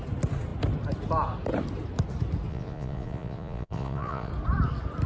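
A football struck hard with a kick about half a second in, then a sharper smack about a second later as the ball meets the goalkeeper, followed by a few lighter knocks of the ball.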